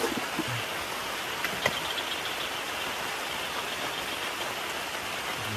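Heavy rain falling steadily, an even hiss, with a single sharp click about two seconds in.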